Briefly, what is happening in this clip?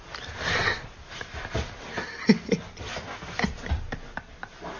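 A fluffy puppy scrabbling and rubbing its paws against a fabric sofa as it struggles to climb up. Scattered scratching and rustling throughout.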